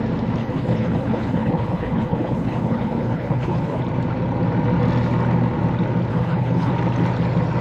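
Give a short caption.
Bass boat outboard motor idling steadily with a low even hum as the boat moves off slowly, with water and wind noise over it.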